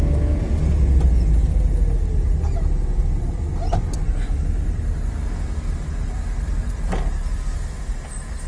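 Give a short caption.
Car engine and tyre rumble heard from inside the cabin as the car creeps forward.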